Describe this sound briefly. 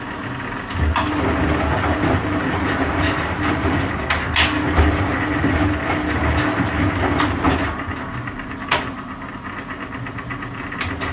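Bendix 7128 washing machine turning its drum during the wash.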